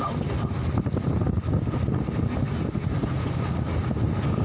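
Wind buffeting the microphone over the road noise of a moving vehicle: a loud, steady low rumble.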